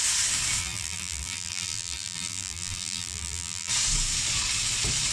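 Duck breast sizzling in a frying pan as its edges are seared: a steady hiss that swells louder at the start and again about three and a half seconds in.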